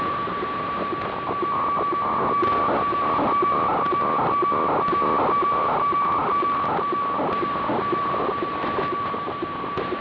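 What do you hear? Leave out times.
HF weather-fax (radiofax) signal received in upper sideband on a Grundig 750 shortwave receiver: a steady tone chopped by rapid, even, rhythmic pulses over static hiss.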